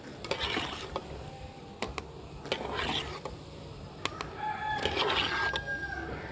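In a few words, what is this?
rooster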